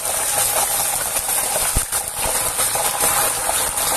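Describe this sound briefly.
Hot oil poured over a pork knuckle's oven-dried skin, sizzling and crackling steadily with many fine pops as the skin blisters into pururuca crackling.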